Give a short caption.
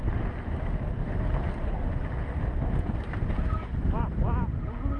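Wind rushing over a helmet-mounted camera microphone, mixed with the rumble and rattle of a mountain bike riding fast down a dirt trail.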